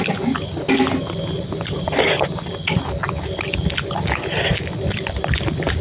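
Bare fingers mashing and mixing rice with green vegetable on a steel plate, with chewing and lip smacks heard as many short wet clicks; the loudest click comes a little past halfway. A steady high insect trill runs underneath throughout.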